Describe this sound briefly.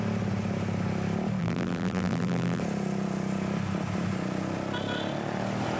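Diesel engines of old Mitsubishi Fuso trucks. First a loaded truck drives past with a steady low engine hum.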